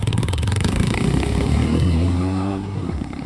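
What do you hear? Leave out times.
Royal Enfield Himalayan's 411 cc single-cylinder engine, just started, idling with a steady rapid pulse.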